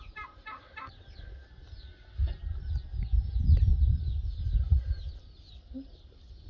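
A chicken clucking in a quick series for about the first second, then many short, high, falling bird chirps, over a low rumble that is loudest in the middle.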